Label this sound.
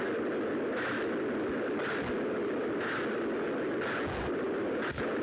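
marching footsteps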